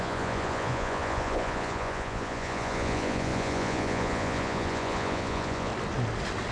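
Sea surf washing over a rocky shoreline, with wind buffeting the microphone. There is a brief knock about a second in and another near the end.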